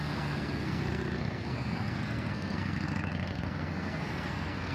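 Several motorcycles riding past close by one after another, their engines running together in a steady, loud drone.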